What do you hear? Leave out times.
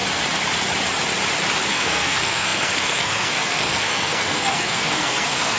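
A steady, even hiss of outdoor background noise with no breaks or distinct events.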